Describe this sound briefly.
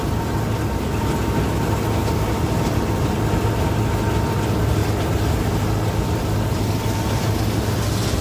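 A steady, unbroken low engine rumble.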